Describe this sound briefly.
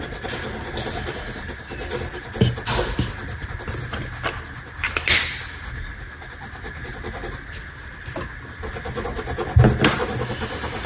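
Felt-tip markers rubbing and scratching faintly across marker paper as they draw and colour, with a few sharp clicks.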